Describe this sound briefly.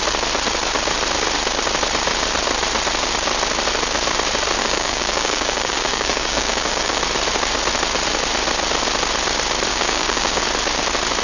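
Steady hiss with a constant high-pitched whine over it, the static of an analog FPV video link's audio channel rather than any motor or wind sound.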